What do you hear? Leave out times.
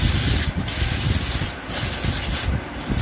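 Craft knife cutting and scoring a thermocol (expanded polystyrene foam) disc: continuous scratchy rubbing strokes of the blade through the foam.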